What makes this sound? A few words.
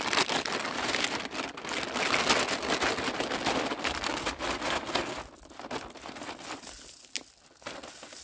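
pouring birdseed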